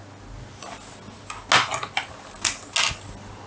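Fine-tip felt pen drawing short strokes on paper: a few quick, faint scratches and taps about one and a half to three seconds in.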